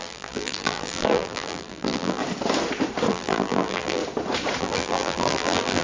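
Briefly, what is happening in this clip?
Packing material rustling and crinkling inside a cardboard box as hands rummage through it.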